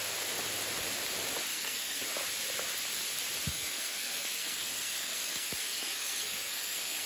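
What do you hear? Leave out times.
Steady rain falling through the forest, an even hiss with a few faint clicks of drops.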